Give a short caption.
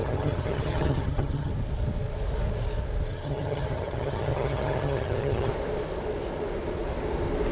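Wind rushing over the microphone of a moving bicycle, a continuous low rumble, with a steady hum underneath.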